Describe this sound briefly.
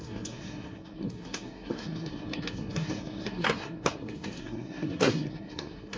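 Plastic fish-transport bag being handled and opened, crinkling with irregular sharp crackles and clicks.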